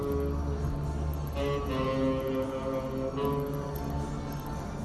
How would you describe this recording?
Walk through the underpass near Riga Central Market, passing a saxophone player. Recorded on Iphone SE.